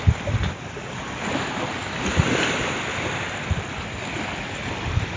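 Small surf washing onto a sandy beach, one wash swelling up about midway, with wind buffeting the phone's microphone.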